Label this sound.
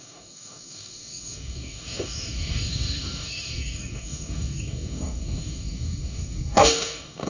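air rifle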